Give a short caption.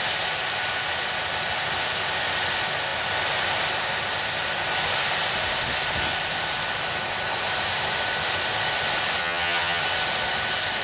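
Rolls-Royce Spey turbofan engines of a Hawker Siddeley Nimrod running steadily on a ground run: a high whine over a rush of air.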